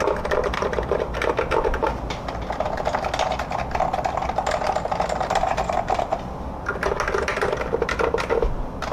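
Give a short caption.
Steady typing on two stock, unlubricated electrostatic-capacitive keyboards: a Leopold FC660C Low Noise with silenced Topre switches and a Niz Atom 68, the typist moving from one board to the other. Rapid runs of soft key clicks, broken by a few short pauses.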